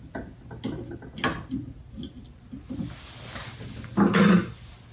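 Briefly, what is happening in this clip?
Scattered small metallic clicks and taps as pliers and a pin tool press and twist a spring-loaded detent plunger into a Hurst shifter body clamped in a vise.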